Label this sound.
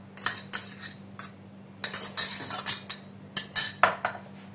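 spoon and bowl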